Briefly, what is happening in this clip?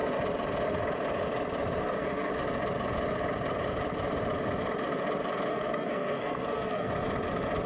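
Radio-controlled scale trucks running with a steady engine drone.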